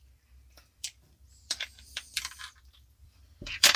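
A coin turning in the slot of a small plastic battery cover, making faint scattered clicks and scrapes as the cover is twisted loose. Near the end there is a louder, brief scraping clatter as the cover comes free.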